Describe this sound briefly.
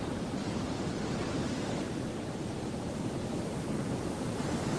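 Surf washing on a beach.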